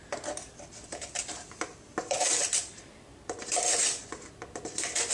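A small metal measuring spoon scraping and scooping bicarbonate of soda powder in a plastic tub: light clicks and taps, then three short scrapes about a second and a half apart.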